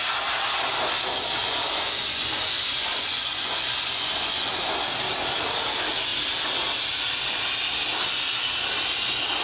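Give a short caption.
SATA compressed-air paint spray gun hissing steadily as it sprays paint onto a car body.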